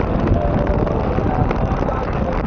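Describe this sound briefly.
Wind rumbling steadily on the microphone during a winter bicycle ride, mixed with the bike's rolling noise, with faint wavering squeaks running through it.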